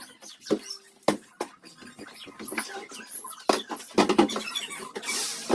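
Plywood panel and foam floor mats being handled and fitted together: irregular knocks and clicks of wood, with short squeaks of foam rubbing and a rougher scraping burst about five seconds in.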